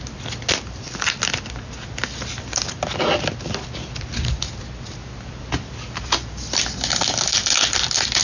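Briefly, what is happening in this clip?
Foil wrapper of a football trading-card pack being handled and torn open.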